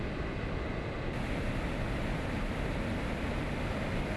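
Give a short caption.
Dam spillway discharging floodwater after a typhoon: a loud, steady rushing of water crashing into the plunge pool amid spray.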